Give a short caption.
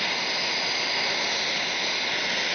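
Handheld gas blowtorch burning with a loud, steady hiss, its flame held on a plastic-packaged integrated circuit chip to burn the package off.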